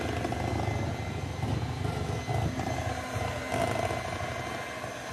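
Electric hand mixer running steadily, its beaters whirring through a brown sugar cookie-dough mixture in a glass bowl, then winding down near the end as it is switched off.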